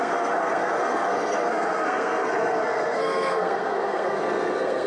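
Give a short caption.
Scale radio-controlled MAZ-537 8x8 tractor truck driving slowly with a loaded lowboy trailer, a steady heavy truck-engine sound running throughout.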